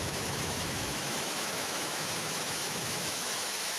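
Steady rushing hiss, with a low rumble that fades out about halfway through.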